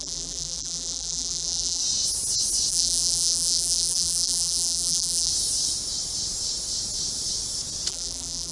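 Forest insects buzzing in chorus, a steady high-pitched drone that swells about two seconds in and eases back about six seconds in.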